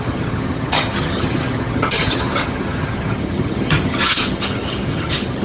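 Kitchen knife cutting into a Gala apple on a plastic cutting board: a few separate sharp clicks and crunches about a second apart, the loudest about four seconds in.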